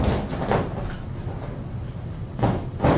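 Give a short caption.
Kittens at play.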